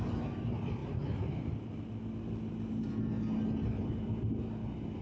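BMW R1250GS Adventure's boxer-twin engine running steadily under way, a constant hum over low rumble, mixed with wind and road noise.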